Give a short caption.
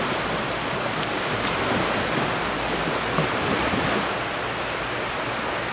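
Small, gentle waves of an incoming tide washing over flat, wet sand.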